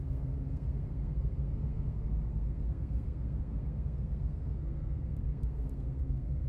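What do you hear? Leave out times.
A car driving along at steady speed: a constant low rumble of engine and road noise.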